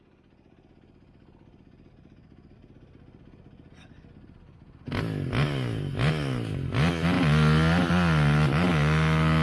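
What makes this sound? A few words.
ATV engine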